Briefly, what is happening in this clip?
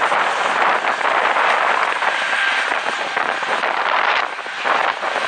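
Twin-engine Embraer E-Jet regional airliner's jet engines running as it touches down and rolls out on the runway, a rough, steady noise with faint whining tones. Irregular gusts of wind buffet the microphone throughout.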